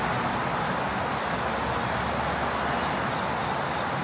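Crickets singing outdoors: one keeps up a steady, high-pitched trill while a second, lower chirp repeating about three times a second comes in about halfway through, over a steady background hiss.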